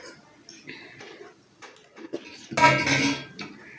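Metal spoon scraping and clinking against a steel plate as the last of the food is gathered up, with a louder metallic clatter that rings briefly about three seconds in.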